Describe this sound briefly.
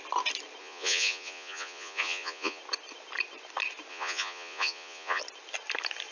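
Dry clay being bitten and chewed close to the microphone: irregular crisp crunches and clicks with no steady rhythm.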